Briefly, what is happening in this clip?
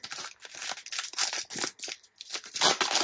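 A trading card booster pack being torn open, its wrapper tearing and crinkling.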